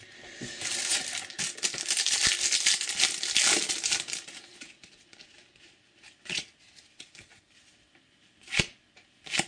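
Foil trading-card booster pack crinkling and tearing as it is opened, loudest in the first half. Then a few light clicks of cards being handled.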